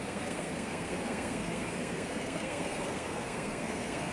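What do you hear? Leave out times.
River water rushing over a weir's sloped concrete apron.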